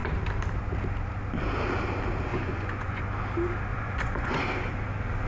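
Soft rustling and light clicks from the hand-held camera being handled, over a steady low hum, with the loudest rustle about four and a half seconds in.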